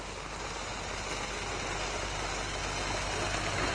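Semi-truck's diesel engine running as the truck drives slowly past, a steady low engine sound growing gradually louder as it comes closer.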